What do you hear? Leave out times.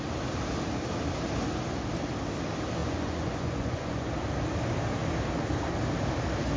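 Hurricane Ian's wind and rain.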